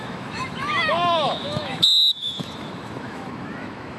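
Children shouting during a flag football play, then a short, loud whistle blast about two seconds in, typical of a referee's whistle stopping the play.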